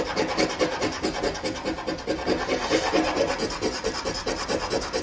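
Scratching the latex coating off an FDJ Mega Goal scratch card: rapid, even scraping strokes.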